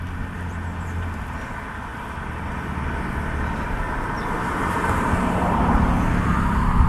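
A motor vehicle's engine hum with road noise, growing louder over the second half as it draws near.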